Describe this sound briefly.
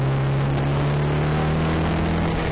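Caterham sports car engine heard from its open cockpit at speed, over a loud rush of wind and road noise.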